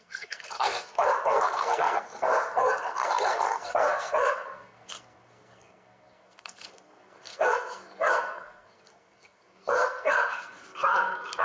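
Dog barking: a rapid flurry of loud barks, a pause, two single barks, then a quick run of four barks near the end.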